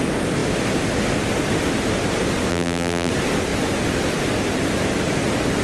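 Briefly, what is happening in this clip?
Water pouring over a concrete weir into a river pool: a loud, steady rush of falling water.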